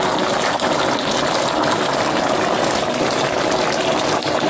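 Gravy with sliced pork shoulder and vegetables boiling in a pot on the stovetop: a steady dense crackle of small popping bubbles.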